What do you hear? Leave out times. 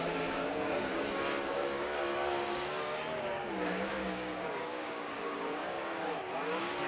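Winged sprint car V8 engine running hard around a dirt oval, its pitch repeatedly rising and falling as it accelerates and backs off through the laps.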